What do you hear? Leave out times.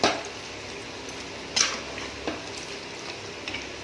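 Metal ladle stirring chicken curry in an aluminium pressure cooker, with a few sharp clinks against the pot.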